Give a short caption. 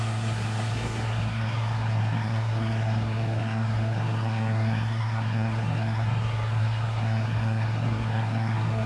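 Zero-turn mower's small engine running steadily.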